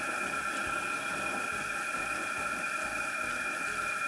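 Gas fish-fryer burner running under a carbon steel wok of water at a rolling boil: a steady rushing hiss of flame and bubbling, with a steady high tone.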